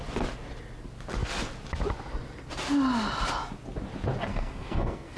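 Items clacking and knocking in a plastic storage tote as it is packed: a handful of separate sharp knocks with some rustling. A short vocal sound falling in pitch about three seconds in.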